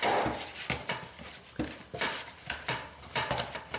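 Wholemeal pizza dough being kneaded by hand in a metal mixing bowl: irregular pushing and rubbing sounds, with several sharp knocks and clatters of the bowl as it is worked.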